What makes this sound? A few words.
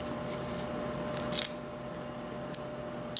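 plastic bag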